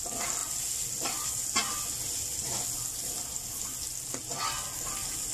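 Diced hotdogs and mixed vegetables sizzling steadily in a hot stainless-steel wok, stirred with a wooden spatula that scrapes against the pan in short strokes every second or so.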